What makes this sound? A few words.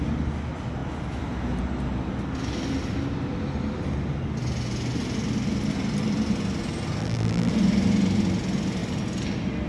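subway train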